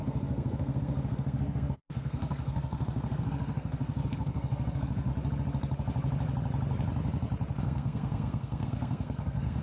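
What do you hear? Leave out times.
Motorcycle engine running steadily at low speed on a rough dirt forest track, heard from on the bike.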